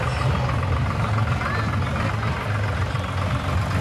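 Farm tractor's diesel engine running at low, steady revs close by as it slowly tows a parade float, a steady deep rumble, with crowd noise behind it.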